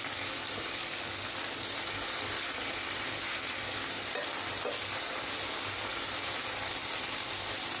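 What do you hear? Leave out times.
Onions, tomatoes and spices sizzling in hot oil in a stainless steel pot, stirred with a spatula.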